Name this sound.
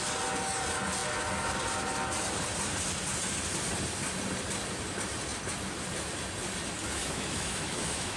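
freight train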